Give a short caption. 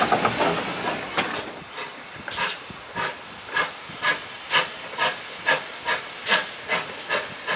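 GWR 5700 class pannier tank steam locomotive working slowly with its goods wagons and brake van: a steady steam hiss.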